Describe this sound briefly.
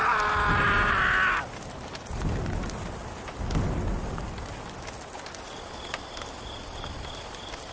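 Rain falling, with several low rolls of thunder.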